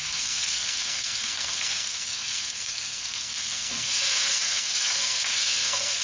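Bell peppers, onions and carrots sizzling in hot oil in a stainless steel frying pan over a medium-high gas flame, stirred with a wooden spoon. The sizzle grows louder about four seconds in.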